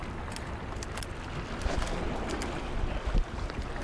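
Gusty wind rumbling on the camera microphone over water splashing against the rocks, where a hooked speckled trout thrashes at the surface. A few short sharp ticks stand out, and the rumble swells about two seconds in and again a little after three.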